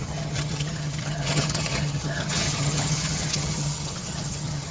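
Ribeye steak sizzling on a hot cast iron grate over live charcoal flames as it is turned with tongs. The sizzle swells loudest about halfway through.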